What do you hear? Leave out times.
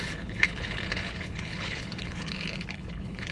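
Foil-lined paper burger wrapper crinkling as it is handled, with chewing, over a steady low hum.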